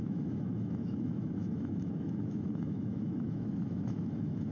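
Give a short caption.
Steady jet-engine and airflow noise heard inside an airliner cabin as the plane lifts off and climbs, an even, unchanging roar.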